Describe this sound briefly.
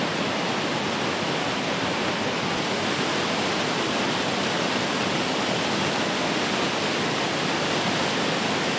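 Low, wide waterfall pouring over a rock ledge into a churning pool: a steady, even rush of falling water.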